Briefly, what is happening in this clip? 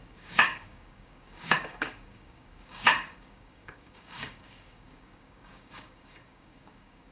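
Kitchen knife chopping a peeled potato on a wooden cutting board.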